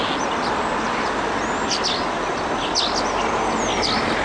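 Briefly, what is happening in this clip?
Outdoor ambience: a rushing noise that slowly swells and fades several times.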